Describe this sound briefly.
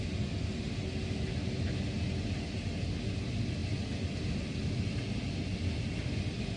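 Combine harvester running steadily while its unloading auger pours shelled corn into a grain cart: a constant heavy rumble with a steady hum over it.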